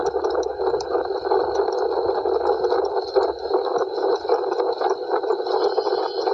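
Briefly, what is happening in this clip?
Steady running noise of a motor vehicle moving along the road, a dense rushing sound with scattered light clicks.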